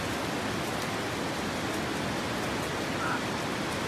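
Steady, even outdoor noise with no distinct events: a constant hiss.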